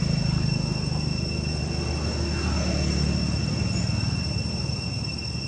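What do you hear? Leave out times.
A continuous high-pitched drone at two steady pitches over a low, steady rumble.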